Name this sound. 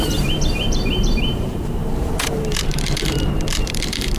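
cracking wall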